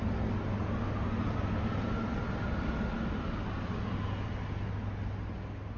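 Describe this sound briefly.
Road traffic.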